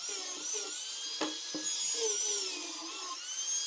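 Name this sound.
angle grinder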